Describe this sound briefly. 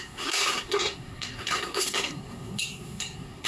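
Many small clinks and taps of paint jars and a brush being handled in irregular clusters, as gouache paints are picked out and mixed.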